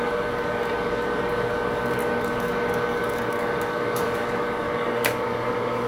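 Grizzly G4003 gearhead lathe running steadily during a thread-cutting pass, its geared headstock giving a steady hum made of several tones. A single sharp click sounds about five seconds in.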